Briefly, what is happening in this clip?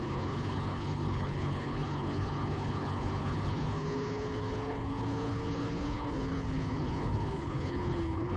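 Semi late model race car's engine running at race pace on a dirt oval. Its pitch climbs steadily down the straights and dips sharply as the throttle is lifted for the turns, several times over.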